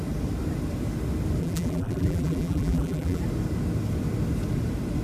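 Boeing 737-700 cabin noise heard from a seat over the wing on final approach with the flaps out: a steady low roar of its CFM56-7B engines and rushing air. A brief faint tick comes about two seconds in.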